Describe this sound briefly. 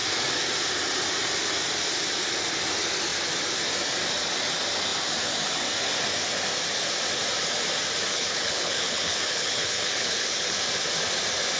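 Cal Fire S-2T air tanker's Garrett TPE331 turboprop engines running steadily at ground idle, a loud, even, high-pitched hiss, kept running while the plane is hot-loaded with fire retardant.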